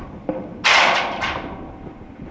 Traffic island, road, Reading, UK - Clanging wires inside a lamp post
On several occasions I'd noticed that the cables inside a lamp post on the A33 clang interestingly in the wind. It is as though long cables travel inside the lamp-post, and clang and swish around in high winds... it's quite a subtle sound and because it's on a dual carriageway, bordered on each side by dense, fast-moving traffic, I thought that isolating the sound from the environment by using a contact microphone might better help me to hear it. In this recording I attached a contact microphone to the lamp post with blu-tack and recorded in mono to my EDIROL R-09. I think it's amazing - you can really hear the wires twisting about inside the lamp-post, and whipping in the wind. I recorded from outside too, so you can hear the contrast, but I love knowing that this sound is happening whenever there is wind. I also love that it seems like a mistake - none of the other tall lamp posts make this sound, so maybe something isn't secured.
12 January 2015